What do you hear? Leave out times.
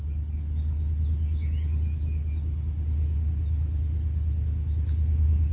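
Diesel locomotive's low engine rumble, heard from a distance as the train approaches, slowly growing louder. Faint birds chirp over it.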